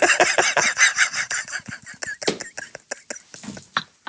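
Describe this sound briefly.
A man laughing hard.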